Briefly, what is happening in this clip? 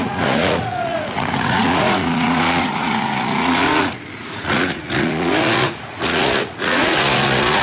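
Monster truck engine revving hard in repeated surges with short throttle lifts.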